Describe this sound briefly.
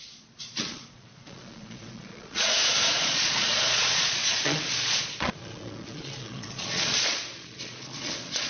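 Expanded-polystyrene foam packing being pulled out of a cardboard carton, in several bursts of rubbing and scraping.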